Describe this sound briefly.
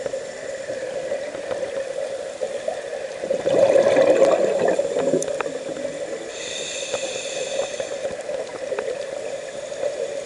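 Scuba diver breathing through a regulator, heard underwater.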